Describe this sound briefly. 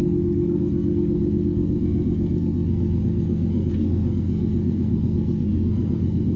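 Chevrolet K1500 pickup's 350 small-block V8, exhausting through a Flowmaster Super 10 muffler with no catalytic converters, is cold-started.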